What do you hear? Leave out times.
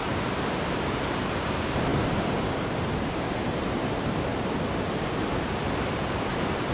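Waterfall rushing: a steady, even wash of falling water.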